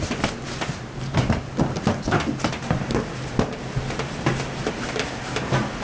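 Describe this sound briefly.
Kitchen work clatter: scattered clicks and knocks of handling on metal trays and a steel counter, over a steady low hum of equipment.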